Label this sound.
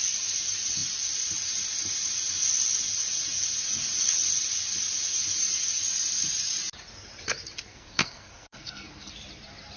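flour sieve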